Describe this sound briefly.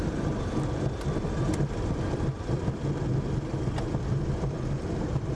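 Cabin noise of a Socata TB-9 Tampico light aircraft rolling along the runway after landing, its engine throttled back: a steady low rumble and rush.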